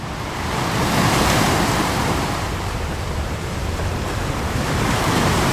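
Ocean surf: waves washing in as a noisy rush that swells about half a second in and again near the end.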